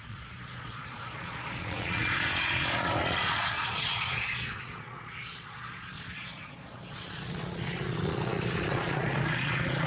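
Drone of a passing engine, building to its loudest about two and a half to three and a half seconds in, then easing and rising again near the end, with a steady low hum beneath.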